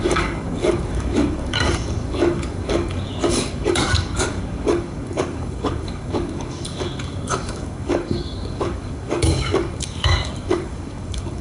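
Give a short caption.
A person eating up close, chewing and crunching mouthfuls of spicy glass noodle salad with boneless chicken feet.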